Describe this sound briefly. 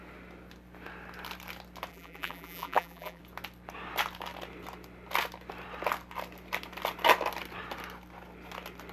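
Foil trading card pack torn open by hand.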